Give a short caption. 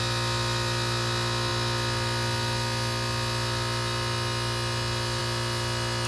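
Carrier 38YCC heat pump outdoor unit humming steadily in a forced defrost cycle, its compressor running with the condenser fan stopped.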